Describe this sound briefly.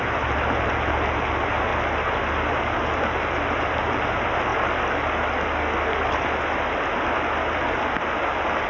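Rushing water of a rocky creek's riffles, a steady hiss.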